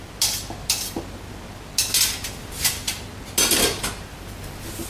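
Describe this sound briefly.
Kitchen utensils and dishes being handled: metal tongs and crockery clinking and clattering in a series of separate knocks.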